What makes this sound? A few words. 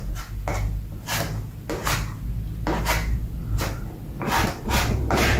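filler spreader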